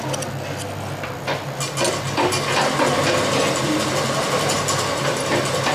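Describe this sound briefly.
Large tailor's shears snipping through blouse cloth in a run of crisp clicks, with the stiff fabric rustling as it is handled.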